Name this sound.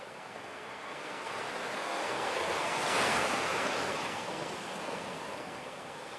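ocean waves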